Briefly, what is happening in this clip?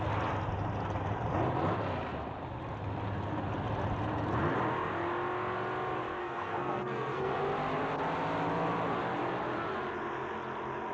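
Two gasoline drag-racing cars' engines rumbling and revving at the starting line.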